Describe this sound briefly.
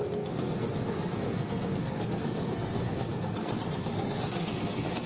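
Small rice harvester running steadily under load as it cuts standing rice, its engine noise mixed with a fast, continuous clatter from the cutting and reel mechanism.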